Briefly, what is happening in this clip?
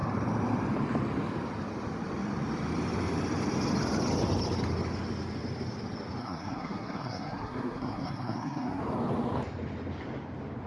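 City transit bus's diesel engine running and passing close, over street traffic.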